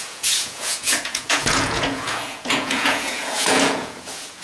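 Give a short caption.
Bathroom door being handled and opened: a run of knocks and clunks with some rubbing in between.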